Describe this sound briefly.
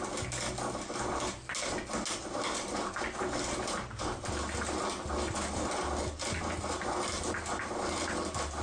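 Hand-cranked Millers Falls No. 12 breast drill boring a No. 22 (1-3/8-inch) auger bit through pine: a continuous grinding of gears and cutting wood with a low rhythmic rumble and many sharp clicks and snaps.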